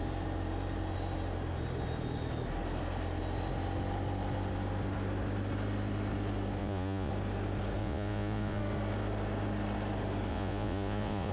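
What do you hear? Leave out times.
Tracker ATV engine running under way, a steady drone whose pitch steps up or down a few times as the throttle or speed changes.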